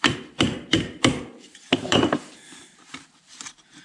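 Sharp knocks and clicks from handling the gear oil bottle and tools on a plywood board: four quick knocks about a third of a second apart, two more about two seconds in, then only faint small clicks.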